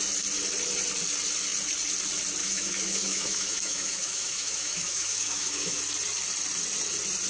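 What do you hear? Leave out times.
Tofu and minced-pork sauce simmering in a frying pan on a gas stove: a steady, even sizzling hiss, with a faint low hum under it.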